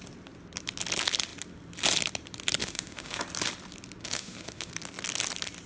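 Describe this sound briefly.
Clear plastic packaging crinkling in irregular bursts as bagged foam squishy donuts are handled and turned over.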